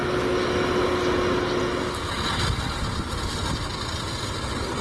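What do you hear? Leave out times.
New Holland T4.110 tractor's four-cylinder diesel engine running steadily as it drives through pond water on wide flotation tyres, the tyres churning and splashing the water.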